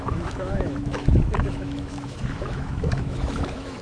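Kayak paddling: paddle blades dipping and water splashing and lapping against plastic kayak hulls, with scattered small knocks and a dull bump about one and a half seconds in.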